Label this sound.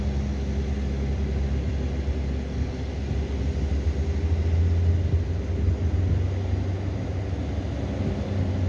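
tractor engine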